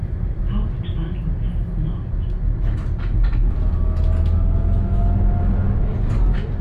driving in an old east german tram with modern announcement system
soundmap d: social ambiences/ listen to the people - in & outdoor nearfield recordings